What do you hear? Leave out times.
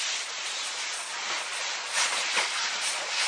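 A long PVC skirt rubbing and rustling against itself as the wearer walks and turns, swelling and fading with her movement, with a few short knocks.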